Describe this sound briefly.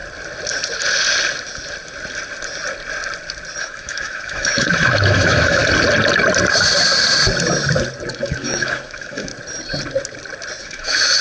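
Scuba diver breathing through a regulator underwater: a slow cycle of hissing inhales through the demand valve and longer, louder rushes of bubbling exhaled air, with quiet pauses between breaths.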